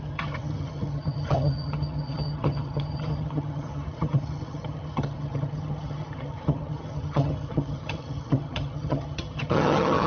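Scattered light clicks and knocks over a low background. About nine and a half seconds in, the Breville Barista Express's vibratory pump starts abruptly with a loud, steady buzzing hum.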